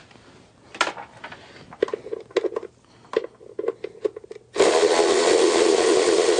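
Light clicks and knocks of a socket being fitted onto a bolt, then, about four and a half seconds in, a cordless electric ratchet with a 10 mm flexible socket starts and runs steadily for nearly three seconds, spinning out a timing belt cover bolt.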